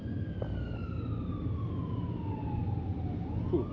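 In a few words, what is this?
siren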